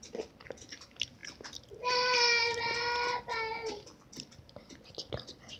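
A child chewing crunchy snack chips close to the microphone, making small crackling crunches. About one and a half seconds in she sings one high, steady note for over a second, then a shorter one.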